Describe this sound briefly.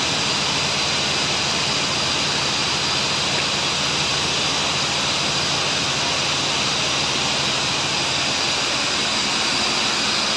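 Steady, even background hiss with no distinct events.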